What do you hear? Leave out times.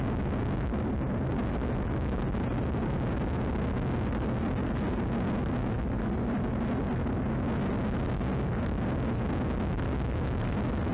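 Loud, steady wind rush and road rumble on a bicycle-mounted action camera's microphone while a road bike rides at speed.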